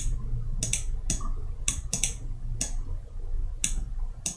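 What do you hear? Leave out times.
Computer mouse clicking, irregular single clicks and quick double-clicks, over a faint steady low hum.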